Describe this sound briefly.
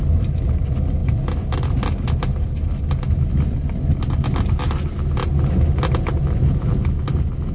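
Steady low rumble of a moving vehicle, with many small clicks and crackles throughout.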